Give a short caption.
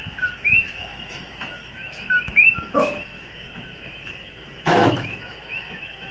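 Chorus of coquí frogs calling, many short upward-hooking 'co-KEE' chirps overlapping steadily.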